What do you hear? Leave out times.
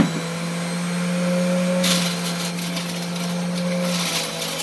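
Electric juicer motor running steadily as grapes are fed in, its hum dipping in pitch and recovering under each load, with repeated short bursts of grinding as the grapes are shredded for juice.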